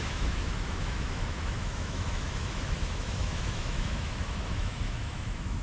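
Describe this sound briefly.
Steady outdoor ambience: an even hiss with a low rumble beneath.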